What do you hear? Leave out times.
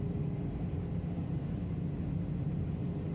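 Airbus A320 cabin noise heard from a window seat over the wing: the steady rumble of the jet engines and airflow.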